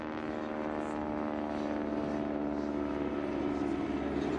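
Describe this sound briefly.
A formation of vintage army aircraft flying past: de Havilland Beaver and Auster propeller planes with Sioux and Scout helicopters, their engines and rotors making a steady droning hum that slowly falls in pitch as they pass.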